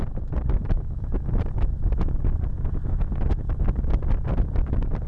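Wind rushing and buffeting over the microphone of a sunglass camera on a moving motorcycle, a steady low rumble broken by frequent irregular crackles.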